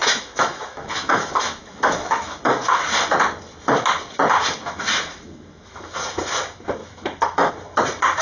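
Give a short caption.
Table tennis rally.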